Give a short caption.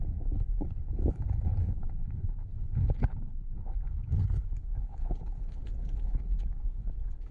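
Low, steady wind-and-water rumble on an action camera's microphone, with scattered knocks and bumps from handling.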